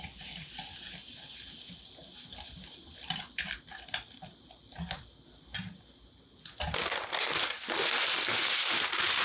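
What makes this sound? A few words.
whisk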